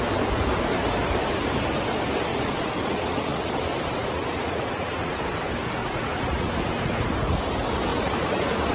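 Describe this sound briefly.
Fast, shallow river rushing over rocks and rapids: a steady, even rush of water.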